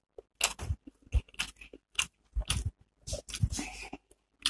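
Close-miked chewing of a mouthful of crisp onion pakora and rice: a string of short, irregular crunches and mouth smacks with brief pauses between them.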